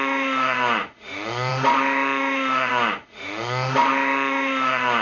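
Cow mooing: a run of long, loud moos, each about two seconds long and dropping in pitch as it ends, with short breaths between them.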